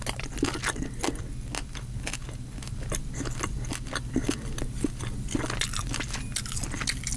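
Close-miked, mouth-closed chewing of deep-fried whole striped bass: a quick, irregular run of small wet clicks and crunches, over a steady low hum.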